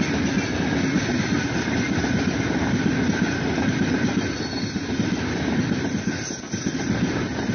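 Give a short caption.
Freight train of steel gondola wagons rolling past close by: a steady rumble and clatter of steel wheels on the rails.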